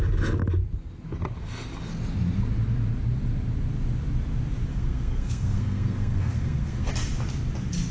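Camera being handled and set down with a brief rustling clatter, then a steady low workshop rumble with a few light clicks and knocks of tools.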